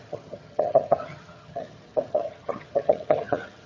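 Dry-erase marker writing on a whiteboard: a quick, irregular string of faint short strokes and squeaks as the words are written out.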